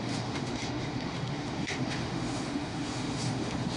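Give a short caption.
Ceramic coasters clicking against each other as they are handled and arranged: scattered light clicks.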